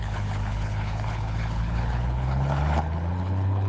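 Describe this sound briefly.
Diesel truck engine accelerating away.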